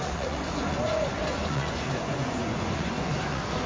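Pickup truck engine running as the truck rolls slowly past towing a parade float, a steady low rumble, with voices over it.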